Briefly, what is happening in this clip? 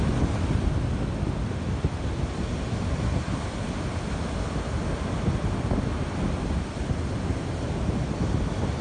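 Strong wind buffeting the microphone over the steady wash of choppy surf breaking on a sandy beach.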